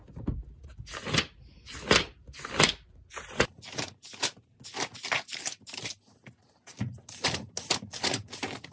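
Paper pages of a spiral-bound notebook being turned by hand: a quick series of rustles, about two a second, with a short pause about two-thirds through.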